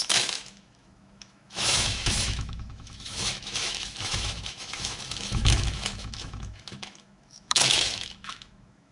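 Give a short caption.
Loose wooden matchsticks rattling and clicking against each other and rustling on a paper surface as hands gather, bundle and spread a pile of them, in irregular bursts.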